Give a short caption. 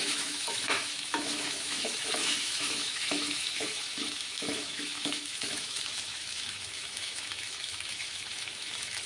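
Chunks of taro (ghati kochu) sizzling as they fry in mustard oil in a nonstick wok, stirred with a wooden spatula that taps and scrapes against the pan.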